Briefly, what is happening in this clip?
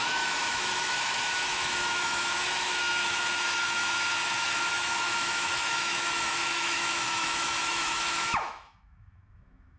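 Air-powered die grinder whining at high speed as its bit cuts into the cast-iron intake port of a Big Block Chevy oval port cylinder head. The pitch sags slightly under load, and the cutting is slow going. It runs in four stretches and stops abruptly between them.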